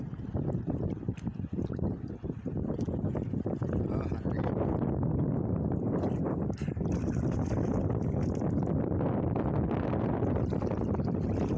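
Sea water sloshing and splashing around a person wading, with wind rumbling on the phone's microphone; it grows louder from about four and a half seconds in.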